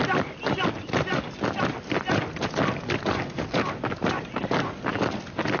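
Boots of a column of soldiers marching on a dirt and gravel path: a continuous run of footfalls, about three to four a second and not quite in step, cutting off at the end.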